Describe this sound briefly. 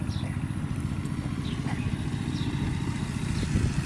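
A small engine running steadily: a low, even drone with a fast pulse in it. A few faint short high chirps sound over it.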